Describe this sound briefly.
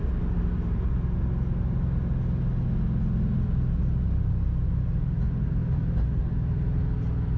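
Car engine and tyre noise heard from inside the cabin while driving on a wet road. The engine hum steps up and down in pitch several times with the throttle.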